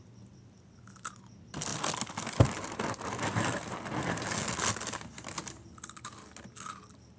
Sound effects > Human sounds and actions
Eating a cereal thats crunchy and the hand movement on the bag